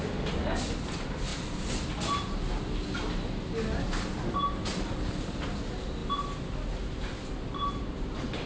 morgens im drogeriemarkt, einkaufswagen, kundengespäche, schritte, kinderschreien, das piepen der kasse
soundmap nrw - social ambiences
siebenmorgen, drogeriemarkt